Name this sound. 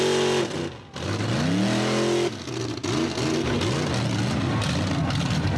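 truck engine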